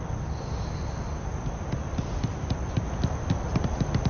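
Hammer tapping a soil-sampling ring down into dry, sandy ground: a quick run of light knocks, about four a second, starting about two seconds in.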